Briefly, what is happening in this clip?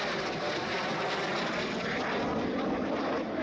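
Dassault/Dornier Alpha Jet flying overhead, its twin Larzac turbofans making a steady, loud rushing jet noise.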